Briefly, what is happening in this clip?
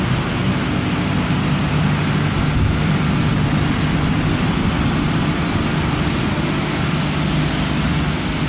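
Steady drone of a concrete roof-tile painting line running, its blower fans and motors giving a continuous hum under a hiss.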